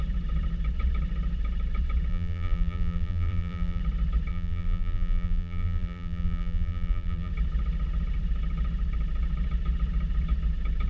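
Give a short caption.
Vespa GTS 300 ie scooter's single-cylinder four-stroke engine running steadily while riding, under a heavy low rumble.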